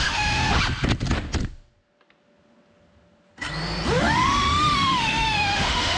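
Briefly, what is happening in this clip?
Geprc Cinelog 35 6S ducted cinewhoop's motors and propellers whining, the pitch rising and falling with the throttle.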